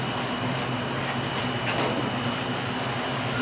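A steady low mechanical hum over an even background rush, with a few faint clicks.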